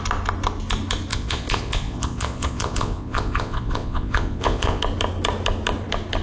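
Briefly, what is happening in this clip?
Fast typing on mechanical keyboards.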